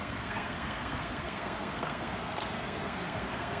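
The 3.7-litre V6 of a Ford Taurus Police Interceptor idling, a steady low hum, with two faint clicks in the middle.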